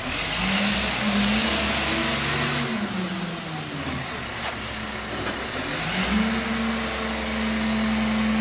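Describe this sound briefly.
Engine of a CCC Wittke manual side loader garbage truck, a diesel, running as the truck moves off and stops: the engine speed drops, rises and falls again.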